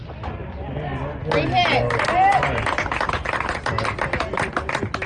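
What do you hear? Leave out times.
Baseball bat hitting a pitched ball.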